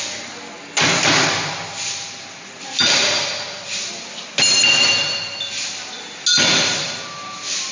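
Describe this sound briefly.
Improvised percussion on household containers: a stick striking a plastic container.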